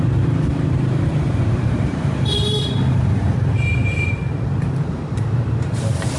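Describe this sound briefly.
Steady low rumble of vehicle and workshop background noise.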